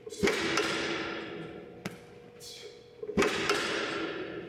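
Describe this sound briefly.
A football striking a player's hands during catching drills.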